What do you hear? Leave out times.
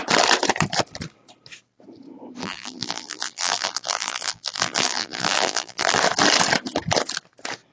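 Trading-card pack wrappers for Panini NBA Hoops being torn open and crinkled, with the cards handled between tears. The sound comes in irregular crackly bursts with short pauses.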